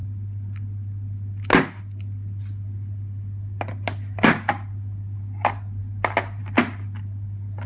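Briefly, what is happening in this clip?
Ratchet handles from a Halfords Advanced socket set being clicked through their pawls.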